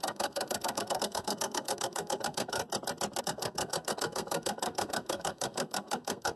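Rotary wafer switch, freshly sprayed with contact cleaner, being turned rapidly back and forth through its detents, a steady rattle of sharp clicks at about nine a second. Working the switch like this spreads the cleaner over the contacts to clean them.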